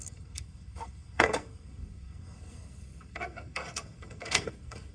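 Metal clicks and taps of a hitch receiver lock pin being slid through the truck's hitch receiver and its lock head fitted on. A few scattered clicks, the sharpest about one and a half seconds in and another near the end.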